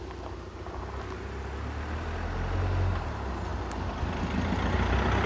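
Low rumble of a road vehicle running, slowly growing louder as it comes nearer.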